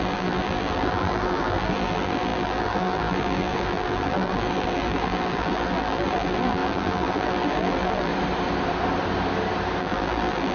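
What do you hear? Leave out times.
Light rail train running along the track, heard from inside the driver's cab: a steady rumble of wheels on rails with a constant hum made of a few steady tones.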